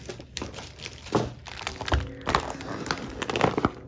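Plastic packaging and zip bags crinkling as they are handled, in short irregular rustles.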